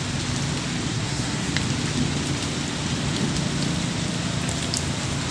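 Steady rain falling on tree foliage: an even hiss, with a few separate drops ticking, once at about one and a half seconds in and again near the end.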